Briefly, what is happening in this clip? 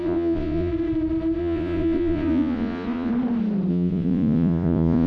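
FPV drone's motors whining at a steady pitch.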